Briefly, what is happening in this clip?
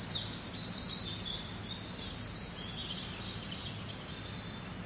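Songbirds singing, with many short, high, quickly repeated chirps and trills over a faint steady background hiss.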